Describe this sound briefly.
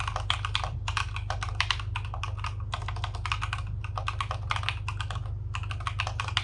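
Continuous typing on a mechanical keyboard fitted with stock Alpaca V2 linear switches, an FR4 plate and PBT keycaps.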